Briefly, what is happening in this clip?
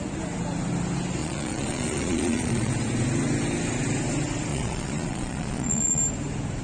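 City street traffic.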